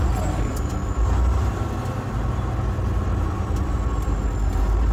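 Semi-truck diesel engine and road noise heard inside the cab as a steady low rumble, with a sharp click right at the start.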